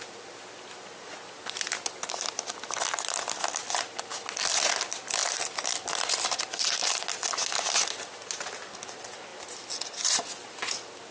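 Foil trading-card booster pack being crinkled and torn open by hand: a run of crackling and tearing from about one and a half seconds in, loudest in the middle, with a few lighter rustles near the end.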